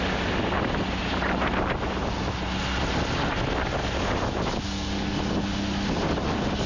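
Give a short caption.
Yamaha outboard motor running at speed, driving a small aluminium boat, with wind buffeting the microphone and water rushing past the hull; the engine hum wavers in pitch now and then.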